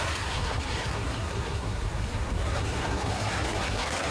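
Sea water lapping and washing against the rocks over a steady low rumble, with a slightly louder wash about four seconds in.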